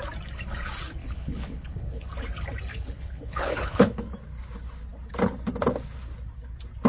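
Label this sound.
rooster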